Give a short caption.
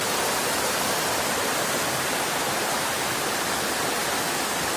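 Shallow rocky stream rushing steadily over and between boulders, a constant white-water rush.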